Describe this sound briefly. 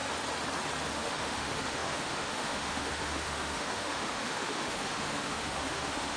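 Rushing water of a rocky stream cascading over boulders, a loud, steady rush.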